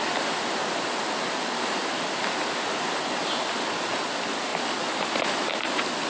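Heavy tropical-storm rain falling on trees, a steady hiss. A few sharp taps sound close by around five to six seconds in.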